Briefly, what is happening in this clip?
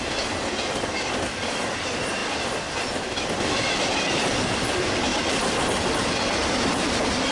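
Intermodal freight train rolling past.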